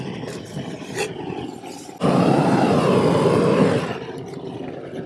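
Handheld roofing torch flame burning with a steady rush as it heats the lap seam of an SBS peel-and-stick cap sheet to weld it. It grows louder for about a second and a half midway, then eases.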